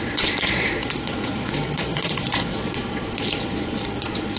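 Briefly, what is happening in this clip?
Paper crinkling and rustling as hands handle and unfold paper packets and slips, with scattered sharp crackles.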